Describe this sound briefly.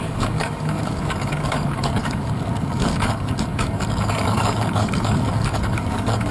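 Bicycle riding over a paved path, heard through a handlebar-mounted GoPro Hero 2: a steady rumble of tyres and road vibration with frequent short knocks and rattles from bumps in the surface.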